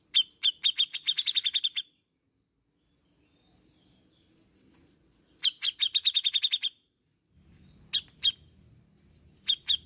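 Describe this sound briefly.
Grey-cheeked bulbul (cucak jenggot) singing: about a dozen short bursts of rapid, chattering repeated notes with pauses between them. Several of the bursts slide down in pitch.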